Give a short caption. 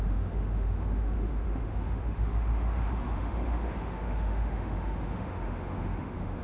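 Diesel locomotive of a commuter train pulling slowly away down the track.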